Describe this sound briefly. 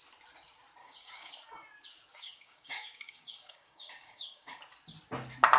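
Birds chirping.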